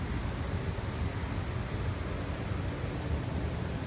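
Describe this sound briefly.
Steady, even hiss of background noise, with no distinct sounds standing out.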